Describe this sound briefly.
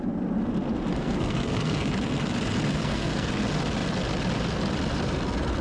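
Automatic soft-touch car wash heard from inside the car: a low steady hum.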